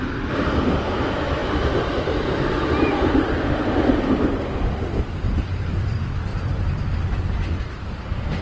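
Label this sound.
train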